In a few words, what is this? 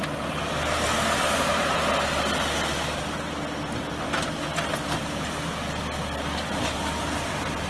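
track loader engine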